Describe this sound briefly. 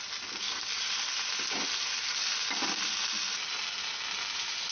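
Sausages, potato slices and corn frying in a pan on a small wood stove: a steady sizzle that swells and eases, with a few short clicks and scrapes as the food is turned.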